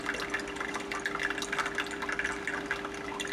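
Slow trickle of water dripping from a rubber outlet tube into a glass beaker, as many small irregular drips, over a steady faint hum.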